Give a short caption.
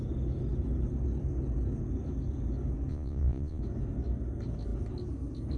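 Car driving slowly over a rough road, heard from inside the cabin: a steady low engine hum and tyre rumble.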